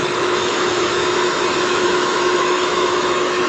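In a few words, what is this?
hiss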